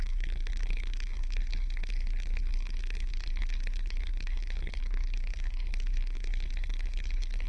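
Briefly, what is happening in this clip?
Kenworth truck's diesel engine idling, heard through a cab-mounted camera as a steady deep drone with a hiss above it, no change in pace.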